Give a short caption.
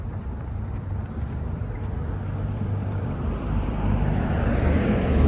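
A vehicle passing by.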